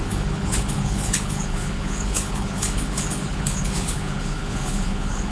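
Dog-grooming scissors trimming the fur of a Pomeranian's hind leg: short, irregular snips.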